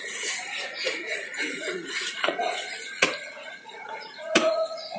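Jhal muri (spiced puffed rice) being shaken and stirred with a spoon in a plastic mug, the spoon scraping and knocking against the sides, with scattered sharp clicks.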